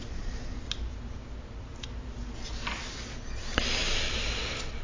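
Glossy trading cards being flicked through by hand: a few light clicks as single cards snap and slide off the stack, then a longer sliding rustle about three and a half seconds in.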